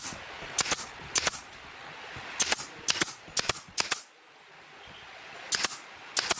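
Pneumatic nail gun firing nails into pine boards: about ten sharp shots, each a quick double crack, in irregular clusters with a pause of a second or so in the middle.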